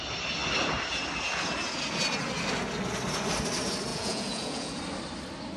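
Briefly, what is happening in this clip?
Avro Vulcan bomber's four Rolls-Royce Olympus turbojets in a low flypast.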